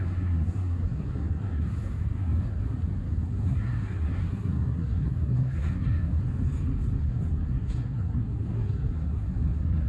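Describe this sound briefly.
Double-stack intermodal well cars rolling past: a steady, heavy rumble of steel wheels on rail. A few brief higher-pitched sounds rise over it.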